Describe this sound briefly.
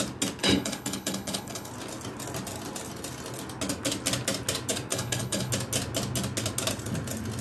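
Wire balloon whisk beating a runny egg and sour-cream batter in a glass bowl, its wires clicking rapidly against the glass.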